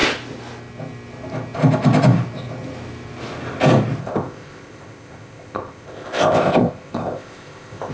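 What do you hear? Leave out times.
Sharp bench chisel paring end grain off a Sipo (African mahogany) tenon by hand: irregular short scraping strokes of steel shaving wood, with a few sharper ticks.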